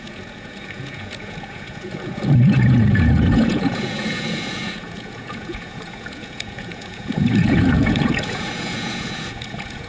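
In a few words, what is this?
scuba bubbles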